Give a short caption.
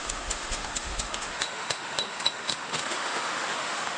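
A tent stake is hammered into gravel.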